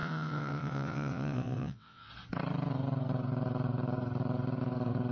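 Chihuahua growling in two long, low growls. The first breaks off about one and a half seconds in and the second starts about half a second later, running until just before the end.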